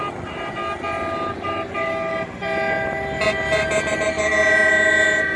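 Semi-truck air horns honking from a passing convoy: several short toots, then a longer blast about three seconds in that grows louder toward the end, over the noise of passing trucks.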